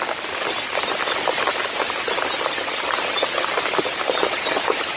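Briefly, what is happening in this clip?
Heavy rain falling steadily, with many separate close drop hits, and a faint high chirp repeating all through.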